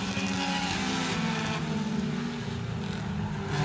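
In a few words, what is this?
race car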